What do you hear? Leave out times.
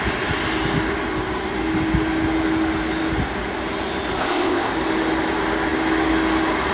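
Jet engines of a twin-engine widebody airliner running on the ground: a steady hum with a steady droning tone.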